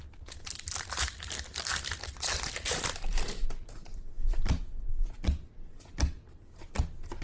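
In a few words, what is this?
card pack wrapper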